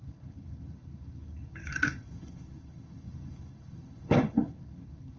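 A salad-dressing bottle set down on a table: a sharp knock followed at once by a smaller second knock, about four seconds in. A brief, lighter clatter comes about one and a half seconds in.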